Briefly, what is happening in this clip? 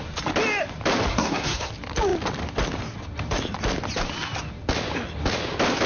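Rifle gunfire in a dramatized street firefight: loud shots in quick, irregular succession.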